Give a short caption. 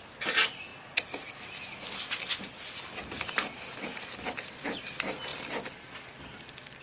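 Small metal parts of an FLP adjustable scooter kickstand handled by gloved hands: scattered sharp clicks and clinks.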